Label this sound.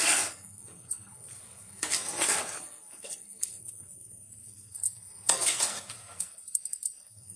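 spoon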